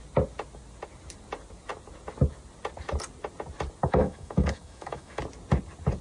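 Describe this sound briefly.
Soft, irregular clicks and taps of a soldering iron tip being worked along the seam of a 3D-printed PLA helmet, melting the plastic to weld the pieces together.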